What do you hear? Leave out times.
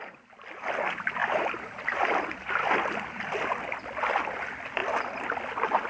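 Creek water splashing and sloshing close by as someone wades through it, in uneven surges.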